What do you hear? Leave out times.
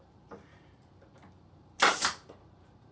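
Pneumatic brad nailer firing nails into wooden boards.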